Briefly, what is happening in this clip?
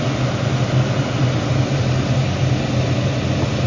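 Steady motor hum with an even rush of air, as from a kitchen fan running, at a constant level throughout.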